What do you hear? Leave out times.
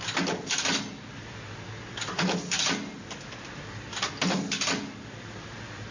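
Punch press stamping out pocket-knife back springs from strip steel.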